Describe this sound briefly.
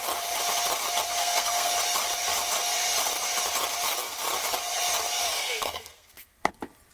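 Electric hand mixer running, its beaters churning softened cream cheese in a stainless steel bowl.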